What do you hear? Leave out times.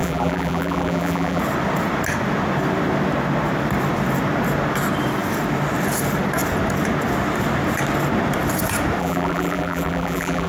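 A metal spoon clinking and scraping against a stainless steel bowl as a layer of milk-soaked vermicelli is spread and pressed flat, in scattered irregular clicks over a steady background hiss.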